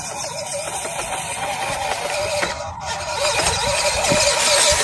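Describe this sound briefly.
Small electric motor and gearbox of a 1:12 MN-90 RC Land Rover whining as it crawls over rough dirt, the pitch wavering with the throttle.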